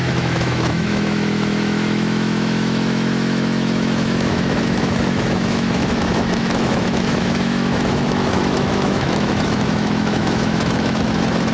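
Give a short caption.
Motorcycle engine at full track speed, its pitch rising under acceleration and stepping abruptly at gear changes several times, over a steady rush of wind.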